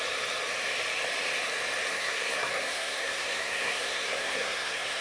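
Mixed vegetables frying in oil in an open aluminium pressure cooker on a gas stove, a steady sizzling hiss, with a couple of faint light ticks a little before the middle.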